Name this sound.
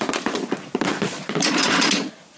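toy train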